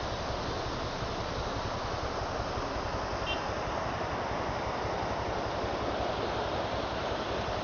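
Small roadside waterfall: water pouring over a stone wall and splashing onto rocks below, with a steady, even rushing.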